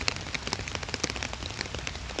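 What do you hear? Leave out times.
Steady rain falling: a continuous hiss dense with small sharp ticks of nearby drops, over a low rumble.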